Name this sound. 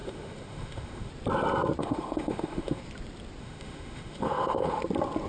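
water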